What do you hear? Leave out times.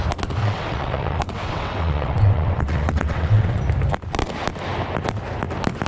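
Aerial fireworks going off in quick succession: a dense, irregular string of sharp bangs and pops from bursting shells, with a crackling haze between the bangs.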